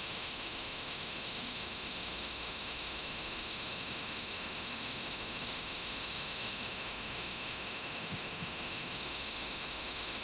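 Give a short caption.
Kaempfer cicadas (niiniizemi) singing in an unbroken, steady high-pitched drone.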